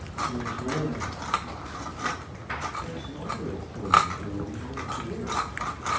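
A cat eating its food, a faint run of irregular chewing clicks.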